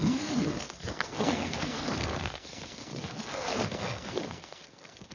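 Nylon tent fabric rustling and crinkling loudly in several bursts, starting suddenly and dying down near the end, as it is moved and handled.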